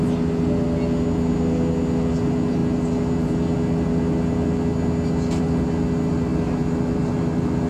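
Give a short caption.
Steady cabin drone of a Southwest Boeing 737 in flight, heard inside the passenger cabin: jet engines and rushing air, with a low hum that carries two steady tones.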